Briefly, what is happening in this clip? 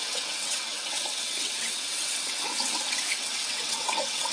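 Bathroom sink tap running steadily, the water splashing over a hand and into the basin as oily make-up remover and dissolved foundation are rinsed off.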